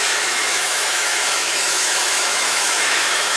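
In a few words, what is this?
cutting torch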